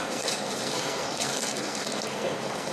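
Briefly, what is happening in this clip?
Gloved hands crumbling and sifting loose beetle-rearing substrate in a plastic tray: soft crackling and rustling of the crumbling substrate and the thin plastic gloves.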